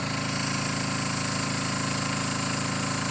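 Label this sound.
boat engine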